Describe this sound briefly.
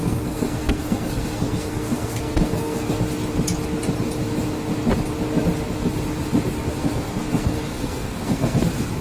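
Passenger train coach running at speed, its wheels clattering over the rail joints with irregular sharp knocks over a steady rumble.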